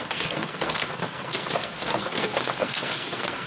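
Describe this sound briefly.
Steady rain pattering on a car, with many short sharp drop hits.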